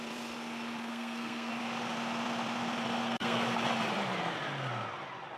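Food processor motor running steadily as it purées a thick feta dip. A little past three and a half seconds in it is switched off and winds down, its pitch falling until it stops.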